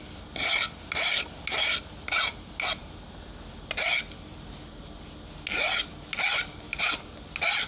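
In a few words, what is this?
milling machine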